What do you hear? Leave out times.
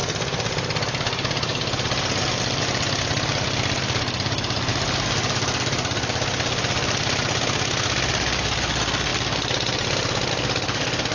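Road maintenance truck's machinery running loudly and steadily, a dense mechanical din over a low engine drone.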